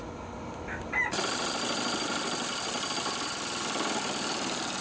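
Pneumatic impact wrench rattling on a mower blade nut, cutting in suddenly about a second in and then running steadily to loosen the 24 mm nut.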